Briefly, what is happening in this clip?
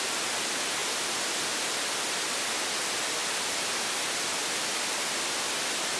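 Steady hiss of a software-defined radio receiver in FM mode on the 10-metre band with no signal present: the open-squelch noise of the FM demodulator between transmissions.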